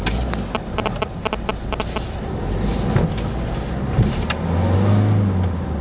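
A car's engine and road noise heard from inside the car as it drives slowly up to a stop, with a low hum swelling briefly about five seconds in. Many short sharp clicks and rattles sound over it.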